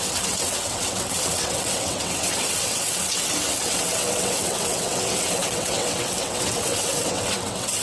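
Sausages sizzling on a wire grill over barbecue coals, a steady hiss that swells near the end, with a few light clicks of metal tongs against the grill.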